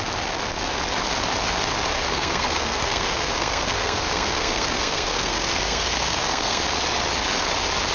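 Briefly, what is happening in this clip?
Torrential cloudburst rain falling in a steady, loud, unbroken rush, with a deep rumble underneath.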